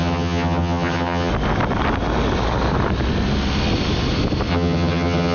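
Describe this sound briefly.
Adventure motorcycle engine running steadily at road speed, with heavy wind rushing over the camera microphone.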